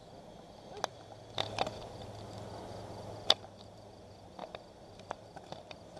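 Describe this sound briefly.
Fireworks crackling and popping: scattered, irregular sharp cracks.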